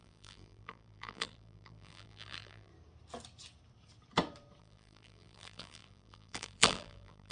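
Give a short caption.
Hand socket ratchet clicking as it turns a bolt on a motorcycle's Tokico brake caliper, undoing it to take the caliper off. It starts with a few scattered knocks and clicks of the tool being fitted.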